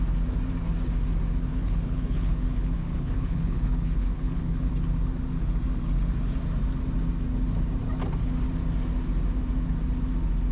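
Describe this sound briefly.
Motorboat engine running steadily, a constant low drone with no change in speed.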